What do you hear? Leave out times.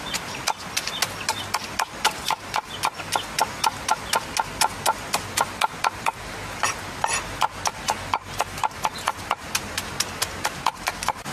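Knife chopping garlic on a round wooden chopping board.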